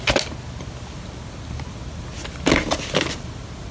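Hands handling a cardboard VHS tape sleeve: a few short clicks and scrapes near the start, then another short cluster of clicks a little under three seconds in.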